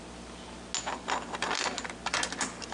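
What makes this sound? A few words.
headset press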